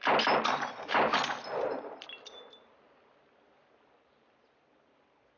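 A quick run of revolver shots and glass bottles shattering, starting about half a second in and lasting about two seconds, followed by brief high glassy tinkling.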